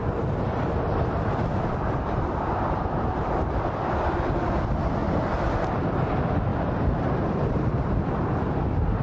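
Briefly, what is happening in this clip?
Steady motorway traffic: heavy lorries and cars passing at speed, a continuous rush of tyre and engine noise that stays at an even level.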